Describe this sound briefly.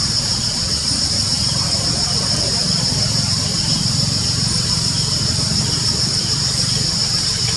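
Steady high-pitched insect chorus, with a faint evenly pulsing insect note beneath it, over a low rumble.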